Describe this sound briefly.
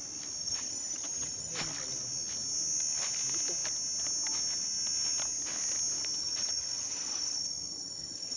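Steady high-pitched drone of forest insects, unbroken throughout.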